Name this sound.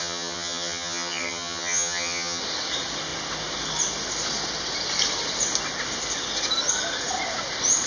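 birds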